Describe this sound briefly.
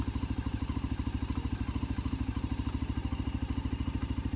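Voge 300 Rally motorcycle's single-cylinder engine idling steadily, with an even firing pulse.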